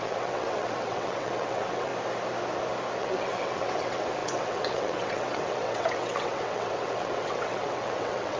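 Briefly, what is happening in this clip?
Electric potter's wheel running steadily with a low hum while wet, slip-covered hands squish and slide over the spinning clay pot to smooth its walls.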